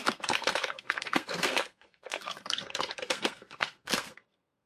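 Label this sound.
paper wrapper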